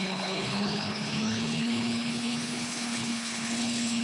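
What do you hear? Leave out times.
Pulling tractor's engine at full throttle, dragging a weight-transfer sled down the track.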